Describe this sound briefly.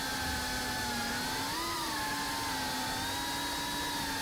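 GEPRC Cinelog35 cinewhoop's brushless motors and ducted propellers whining in flight, heard from the onboard camera, with a constant rush of air beneath. The whine's pitch rises and dips briefly a few times as the throttle changes.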